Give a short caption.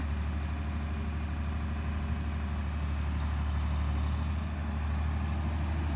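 John Deere 4010's six-cylinder diesel engine running steadily at idle.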